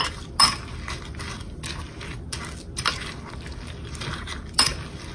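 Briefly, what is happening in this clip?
A spoon stirring a wet mixture of egg and oats in a glass mixing bowl: irregular clinks and taps of the spoon against the glass.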